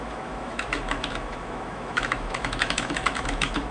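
Typing on a computer keyboard, faint: a few keystrokes about a second in, then a quick run of keystrokes from about halfway.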